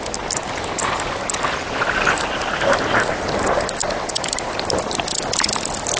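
Handling noise of a heavy 4-gauge power cable being pushed into a plastic wiring channel along a truck's door sill: light scattered clicks, scrapes and rustles, busier near the end.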